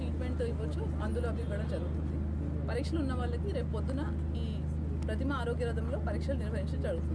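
A woman speaking, over a steady low hum; both cut off abruptly about half a second before the end.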